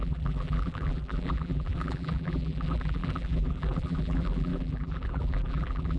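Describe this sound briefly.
Scott Spark 930 mountain bike rolling over a grassy field track and rough dirt trail. Its tyres rumble, with scattered sharp ticks from jolts, wind buffets the microphone, and a steady high-pitched hum runs underneath.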